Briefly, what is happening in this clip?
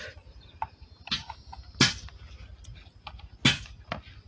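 Irregular sharp clicks and taps from handling a clamp meter and plugging in its test leads.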